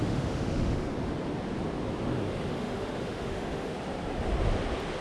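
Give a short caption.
Sea waves washing on the shore in a steady hiss.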